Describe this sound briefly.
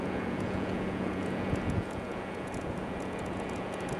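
A steady motor drone with a constant low hum.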